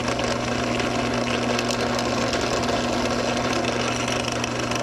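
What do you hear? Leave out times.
Benchtop drill press running steadily with a constant motor hum while a 1/16-inch bit drills small pilot holes in a block of wood.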